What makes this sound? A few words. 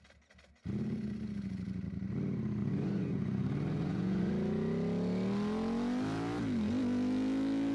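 motorcycle engine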